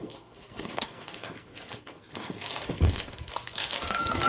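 Rustling and knocking as the phone is moved about over bedding and clothing, with a louder thump about three seconds in. Near the end there is a brief high steady squeak.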